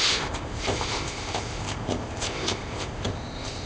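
Sleeved Yu-Gi-Oh cards being dealt one at a time onto separate piles on a cloth playmat, as in a pile shuffle. A brief sliding brush of cards at the start, then soft, irregular taps as each card lands.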